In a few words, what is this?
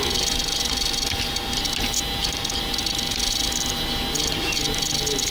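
computer keyboard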